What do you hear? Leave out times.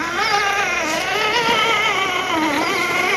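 Electric motor and gear drive of an RC scale crawler (SCX10 II chassis) whining as it climbs rocks, the pitch rising and falling constantly with the throttle.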